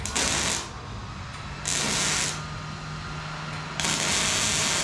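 Welder laying three short tack welds on the steel roof-rack mount: three crackling hisses, each about half a second long, near the start, about two seconds in and about four seconds in, with a low steady hum between them.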